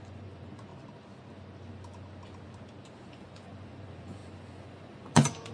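Handling noise from a microphone being adjusted on a scissor boom arm and shock mount: faint scattered clicks, then one loud clunk with a brief ring about five seconds in.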